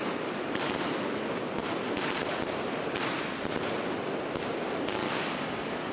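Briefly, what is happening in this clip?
Aerial fireworks display.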